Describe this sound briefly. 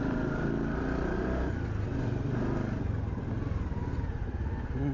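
Motorcycle engine running while the bike is ridden slowly along a street.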